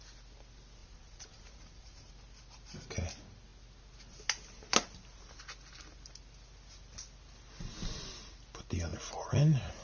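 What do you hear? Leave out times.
Plastic battery pack case being handled and screwed together with a small precision screwdriver.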